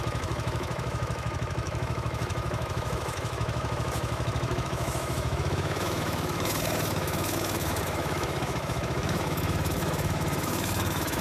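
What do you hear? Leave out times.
Mini bike's small engine running steadily.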